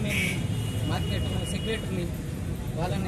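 A man talking, over a steady low rumble of road traffic.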